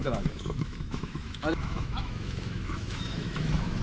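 Brief, indistinct voices over a low steady rumble, with scattered light clicks.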